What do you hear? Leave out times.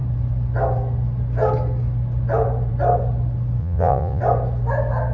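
Rottweiler barking repeatedly in quick bunches of several barks, with short pauses between bunches, over a steady low hum.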